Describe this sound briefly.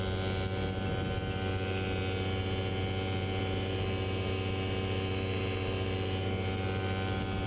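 Falcon XP ultralight aircraft's engine running steadily in flight.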